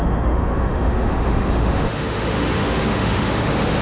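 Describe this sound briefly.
New Holland combine harvester running under load while picking up windrowed barley, giving a steady engine and machinery drone.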